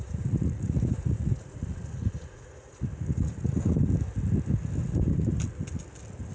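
Water from a hose spraying and splashing onto a waxed flat panel, rinsing off degreaser, in uneven surges, mixed with gusty low rumble from wind on the microphone.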